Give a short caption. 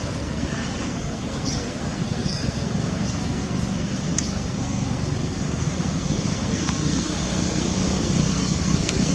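Steady low outdoor rumble, like distant traffic, with a few faint short high chirps; no monkey calls.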